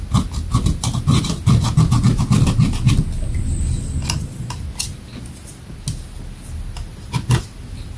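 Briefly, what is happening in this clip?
Rapid scratching strokes from a hand tool working on a tablet during repair, in two spells.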